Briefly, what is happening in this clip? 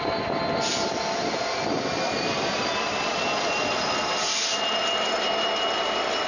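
Several coupled Class 66 diesel-electric locomotives, two-stroke V12 diesels, running slowly past on curved track.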